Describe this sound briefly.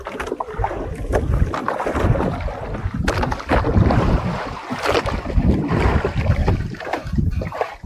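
Wind and water noise on a small fishing boat at sea, rising and falling irregularly, with a few scattered knocks.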